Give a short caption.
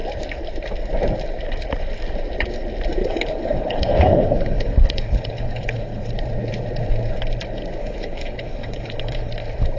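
Underwater ambience.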